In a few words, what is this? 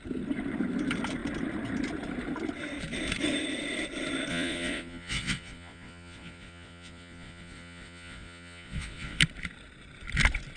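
underwater bubbles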